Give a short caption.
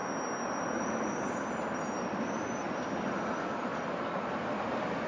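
Steady running noise of a train moving away down the line.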